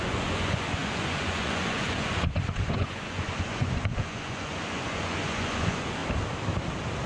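Steady rushing roar of a waterfall, with wind buffeting the microphone as a fluttering low rumble. The sound briefly drops out twice, around two and a half and four seconds in.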